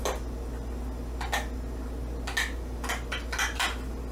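A metal spoon clinking and tapping against a measuring cup and a metal mixing bowl while shaving cream is spooned out into the bowl: about ten short, irregular clinks.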